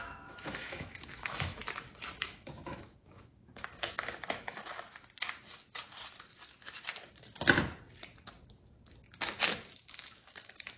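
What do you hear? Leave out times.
Plastic packaging crinkling and tearing in irregular bursts as frozen cod fillets are unwrapped by hand and laid in an air fryer basket.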